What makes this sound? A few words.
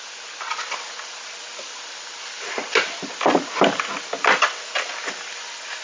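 canvas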